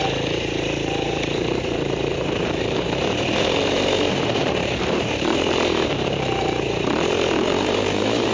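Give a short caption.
Husqvarna enduro motorcycle engine, picked up by a helmet-mounted camera, revving up and falling back again and again as the bike is ridden hard along a trail.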